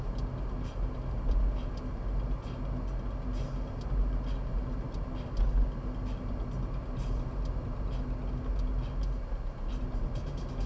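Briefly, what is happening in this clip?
Car driving at a steady speed, heard from inside the cabin: a low engine and tyre rumble with a steady hum and faint, irregular ticks.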